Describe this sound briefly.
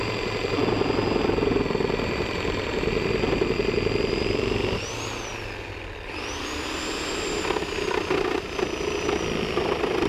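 Corded Skil reciprocating saw with a Milwaukee nail-embedded wood blade, cutting through a pallet's nails and wood. Its motor whine wavers as the load changes.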